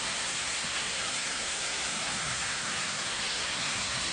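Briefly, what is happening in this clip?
Thunderstorm rain falling steadily: an even hiss of rain with scattered sharp ticks of individual drops.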